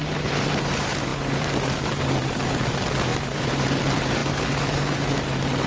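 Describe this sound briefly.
RC T-28 model airplane's motor and propeller, heard close up from its onboard camera, running at a steady high-power whine.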